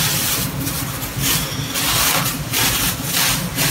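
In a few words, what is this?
plastic bag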